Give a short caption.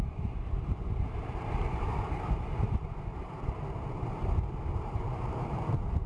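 Boeing 737-800 jet engines on landing approach passing low overhead. Several engine tones fall in pitch as the airliner goes by, leaving a dull, fluttering rumble as it moves away.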